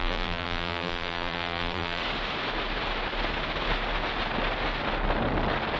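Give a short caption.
2000 Toyota 4Runner with a Flowmaster Super 40 exhaust driving under steady road and wind noise.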